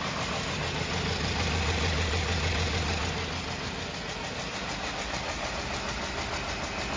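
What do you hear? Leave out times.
A 1996 Cummins 6BT 5.9-litre straight-six turbo diesel running steadily on a test run.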